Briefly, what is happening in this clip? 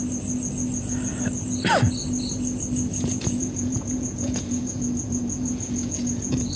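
Crickets chirping: a steady, fast-pulsing high trill.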